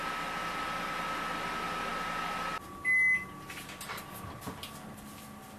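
Microwave oven running with a steady hum, warming bread dough on low power. The hum stops abruptly about two and a half seconds in and a single short, loud beep sounds, signalling the end of the cycle. A few light clicks and knocks follow as the glass dish is handled.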